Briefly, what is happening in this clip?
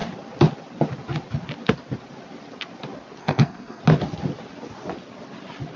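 Cardboard carton being opened by hand: scattered knocks, scrapes and rustles as the sealed flaps are slit and pulled apart.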